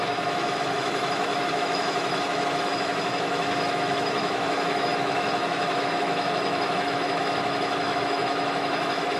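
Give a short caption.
Metal lathe running steadily, its headstock giving a constant whine over the noise of the machine.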